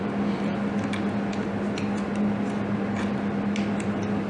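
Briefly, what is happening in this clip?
Scattered small metal clicks and clinks as spacers, washers and a crankshaft position sensor are handled and screwed onto an aluminium bracket.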